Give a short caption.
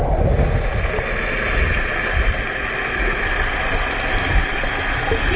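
Muffled underwater rushing and low rumbling picked up by a camera held underwater while snorkeling.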